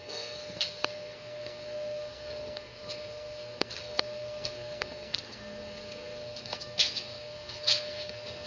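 Steady shop room hum with a constant tone, overlaid by scattered light clicks and knocks, and a couple of brief louder rustles near the end, as someone handling the camera walks around the vehicle.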